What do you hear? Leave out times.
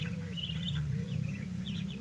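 A group of ducklings peeping: many short, high peeps in quick runs, faint over a low steady hum.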